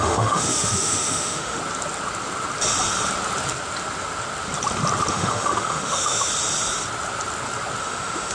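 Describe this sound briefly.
Scuba diver breathing through a regulator underwater.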